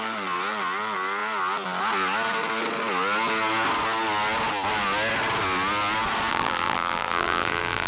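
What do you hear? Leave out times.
Dirt bike engines revving hard on steep hill climbs. The pitch swings up and down quickly and repeatedly as the throttle is worked, over a steadier engine drone.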